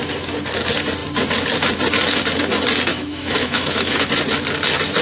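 Dry biscuit ingredients (flour, baking soda and salt) being sifted through a metal sieve into a bowl: a loud, fast rasping rattle, with a short break a little past three seconds in.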